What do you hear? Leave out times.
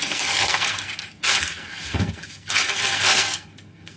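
Baking parchment rustling and crinkling in several bursts as a sheet is handled and laid out on a stone worktop.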